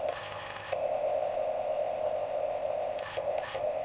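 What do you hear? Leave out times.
Huina remote-control toy excavator's small electric motors whining as it works its boom and bucket.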